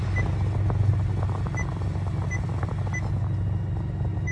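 Honda Civic's climate touchscreen beeping at each tap, five short beeps, as the fan speed is stepped down. The blower's rush of air fades with each step, over a steady low hum from the car.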